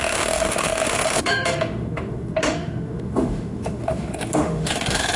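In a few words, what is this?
milk frother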